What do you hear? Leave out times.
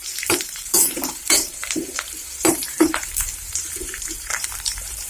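Sliced onion and green chillies sizzling in hot oil in a stainless steel kadai, while a metal spoon stirs and scrapes against the pan in quick, irregular strokes.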